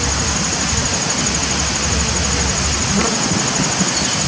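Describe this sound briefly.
Honeybees buzzing at the entrance of a nucleus hive: a steady low hum of many bees. A steady high-pitched insect chorus runs behind it.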